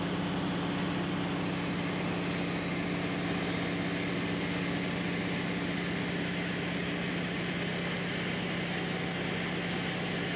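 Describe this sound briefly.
Floatplane engine and propeller running steadily in cruise, heard from inside the cabin as a constant-pitched drone.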